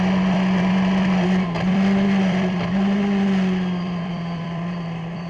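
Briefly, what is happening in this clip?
Skip Barber formula race car's 2.0-litre SOHC engine at high revs at speed, heard onboard with wind noise.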